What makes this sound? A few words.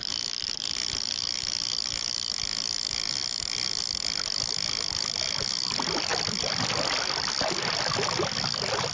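bird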